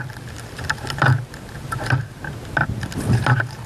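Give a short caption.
Canoe moving along a river.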